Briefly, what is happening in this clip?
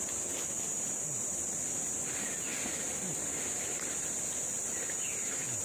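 Steady, high-pitched drone of insects, with faint scattered clicks and a few short chirps.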